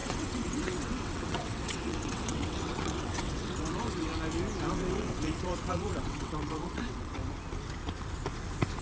Saint-Martin-de-Ré, France - Bicycles on Ré island
Lot and lot and lot of bicycles running on the touristic path between Saint-Martin-de-Ré and Loix villages.
20 May 2018